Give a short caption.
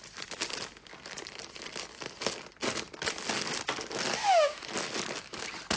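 Plastic bags being handled and crinkled.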